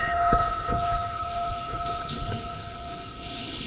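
A temple bell's ring dying away after a single strike, several steady tones fading slowly, with a few faint knocks.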